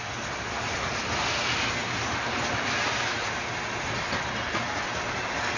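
Freight train's boxcars rolling past on steel wheels: a steady rumble and rattle of wheels on rail, with faint clicks.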